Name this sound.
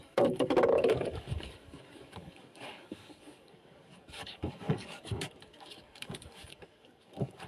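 boat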